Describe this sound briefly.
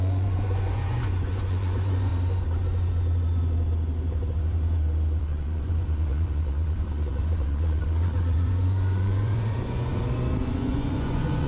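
Sport motorcycle engine running under way, heard from an onboard camera with steady wind and road noise.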